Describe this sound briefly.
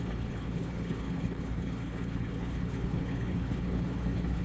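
An older vehicle's engine idling steadily while it warms up after a cold start.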